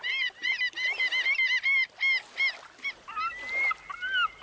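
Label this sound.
bird flock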